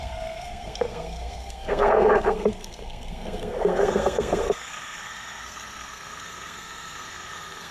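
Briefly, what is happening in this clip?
Underwater sound from a camera on a carbon speargun.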